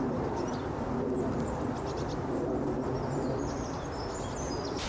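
A pigeon cooing in low, repeated phrases, with a few faint high bird chirps. About four and a half seconds in, a steady airy hiss of wind and rustling takes over.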